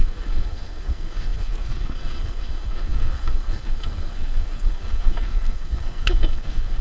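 Wind rumbling on the microphone and the rattle of a mountain bike ridden fast down a dirt singletrack, with scattered sharp knocks as the bike goes over bumps.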